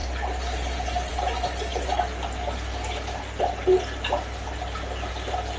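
Water trickling and dripping in a running home aquarium, with small scattered bubbling plinks over a steady low hum.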